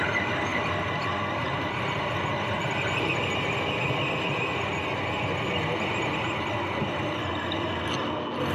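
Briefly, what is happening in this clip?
Electric drivetrain of a radio-controlled scale Mercedes off-roader whining as it drives, heard from inside its cab.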